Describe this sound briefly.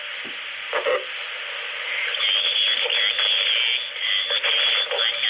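Uniden Bearcat scanner playing the intercepted transmission of a Uniden DX4534 cordless phone with its voice scramble on: the speech comes through as garbled, unintelligible warbling.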